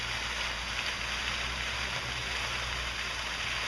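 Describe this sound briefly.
Storm water gushing up out of the flooded pavement in a geyser about six feet high and splashing back down: a steady rushing hiss of spray, with a steady low rumble underneath. The geyser comes from flooding after a torrential downpour.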